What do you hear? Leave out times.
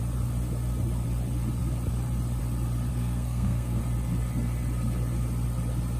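A steady low mechanical hum, like a motor running.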